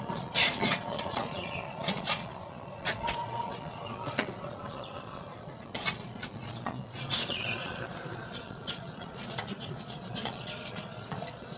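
Irregular light clicks and taps of hands handling wires and push-on connectors inside an air conditioner outdoor unit's electrical compartment.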